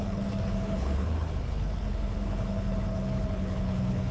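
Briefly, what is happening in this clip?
A Cessna 182's six-cylinder piston engine and propeller running at low power through the approach and landing, with a rush of wind.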